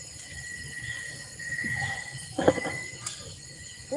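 Wood fire burning in an open fire pit: faint crackling with two sharp pops in the second half, over a steady faint high tone.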